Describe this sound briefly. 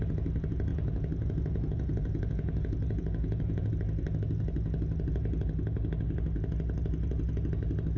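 A rally car's engine idling steadily and loudly while the car waits in line.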